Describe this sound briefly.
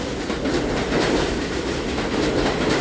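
R46 subway train rolling into the station.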